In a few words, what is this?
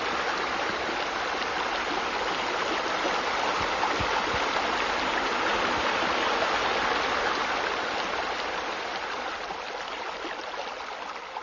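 running water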